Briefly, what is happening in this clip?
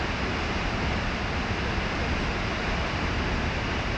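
Snoqualmie Falls roaring: a loud, steady, unbroken rush of falling water.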